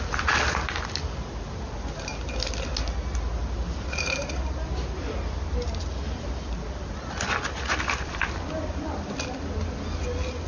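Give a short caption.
Damp orchid bark mix being dropped by hand into a glass jar and settled in the bottom: faint, intermittent rustling and crunching with light clinks against the glass, in several short bouts.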